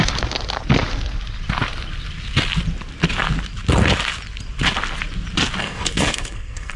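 Footsteps through dry grass down a riverbank, irregular steps with a few louder ones about four and a half and nearly six and a half seconds in.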